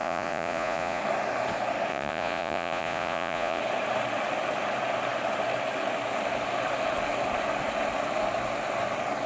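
Steady, unbroken rushing of floating pond fountain aerators spraying water.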